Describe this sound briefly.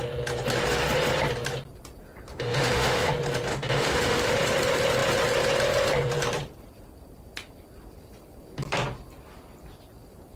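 Electric sewing machine stitching in two runs.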